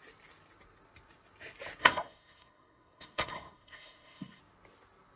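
Chef's knife cutting off an artichoke's stem on a plastic cutting board. There is a sharp knock of the blade on the board about two seconds in, then a rougher knock and rustle a second and a half later.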